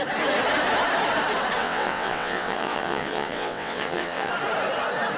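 A large audience laughing together, loud and sustained, in response to a comedian's punchline.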